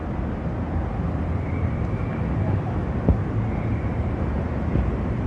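City street ambience: a steady low rumble of traffic with faint voices of passers-by, and a single sharp knock about three seconds in.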